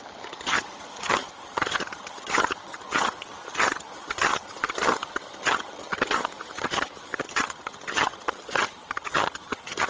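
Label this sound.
footsteps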